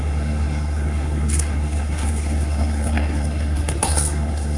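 Water being poured from a vessel into a pot of thin yogurt curry, splashing and trickling into the liquid from about one and a half seconds in, with a couple of small clinks near the end, over a steady low hum.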